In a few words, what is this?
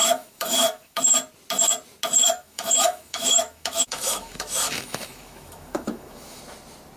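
file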